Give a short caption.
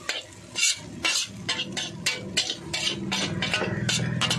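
Metal spatula scraping and clanking against a steel wok as noodles are stir-fried over a sizzle of hot oil.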